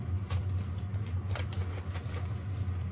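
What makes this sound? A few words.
wax flakes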